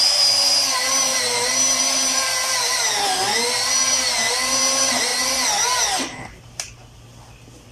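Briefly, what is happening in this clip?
Milwaukee M18 Fuel battery chainsaw running with a steady electric whine whose pitch sags as the chain bites into the palm trunk.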